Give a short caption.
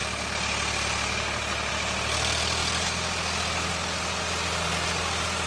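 Farmtrac 60 tractor's diesel engine running steadily as it pulls a fully loaded trolley along a dirt track.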